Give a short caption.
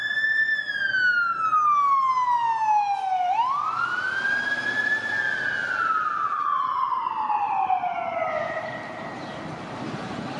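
Aerial ladder fire truck's siren wailing: each cycle rises quickly.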